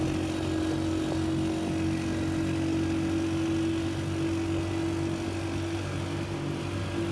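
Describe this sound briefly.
Motorcycle engine running at a steady pitch while riding through a road tunnel.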